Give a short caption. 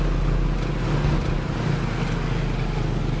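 Small motorcycle and motor scooter engines running steadily as the bikes ride along together.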